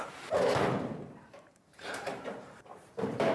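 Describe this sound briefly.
A suitcase being hauled through a doorway: four or so separate thumps and knocks of the case and the door.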